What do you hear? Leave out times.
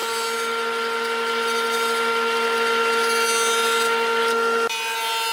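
Combination jointer-planer running with a steady motor hum, its cutter head rasping as a square timber is fed across it; the cutting hiss grows and fades in stretches.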